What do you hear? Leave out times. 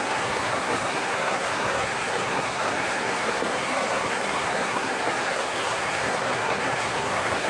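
Shallow, rocky river flowing over and around stones and boulders: a steady, even rush of running water.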